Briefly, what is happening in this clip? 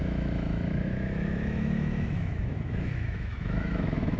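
Off-road vehicle engine revving, its pitch rising and falling over a steady low rumble as it works through mud.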